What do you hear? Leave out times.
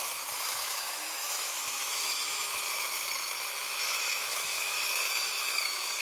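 Black & Decker 16-inch corded electric hedge trimmer running, its steady high motor whine and reciprocating blades cutting through brush and vines.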